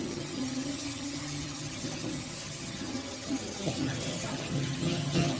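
Kitchen tap running steadily into the sink, with a couple of light clinks about three and a half and five seconds in.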